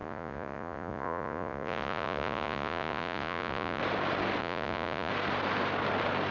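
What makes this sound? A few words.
crowd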